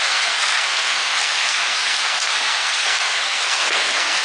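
Steady rain falling, an even hiss, with one faint click about four seconds in.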